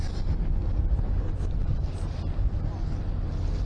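Wind buffeting the microphone on the open deck of a moving boat: a loud, uneven low rumble.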